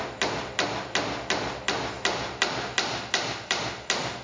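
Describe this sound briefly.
Hammer driving a steel nail into a thin softwood strip.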